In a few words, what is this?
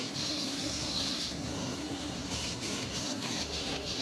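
spray gun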